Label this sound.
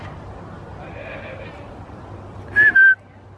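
goat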